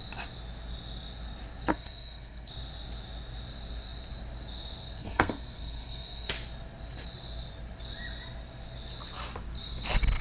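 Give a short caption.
Insects trilling steadily at a high pitch, with a few scattered clicks and knocks.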